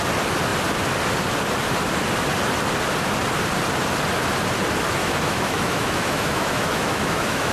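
Creek water rushing over a waterfall and rapids: a steady, even rush that does not change.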